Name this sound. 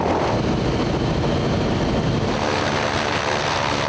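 aircraft engine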